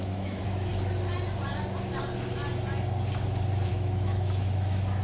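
Steady low hum of a warehouse store interior, with faint voices of other shoppers.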